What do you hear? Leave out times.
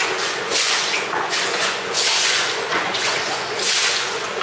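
A bucket being scooped across a flooded tiled floor and emptied out, again and again: repeated splashes of water and scrapes of the bucket on the tiles.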